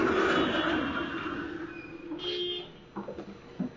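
A sliding door rolling along its track, starting with a sudden loud bump and then a long rolling rumble with a steady squeal that fades over about three seconds. A shorter squeak follows about two and a half seconds in.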